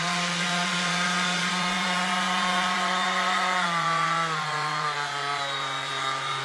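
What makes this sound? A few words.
orbital sander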